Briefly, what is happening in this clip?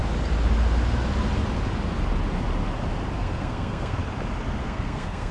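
Steady outdoor background noise.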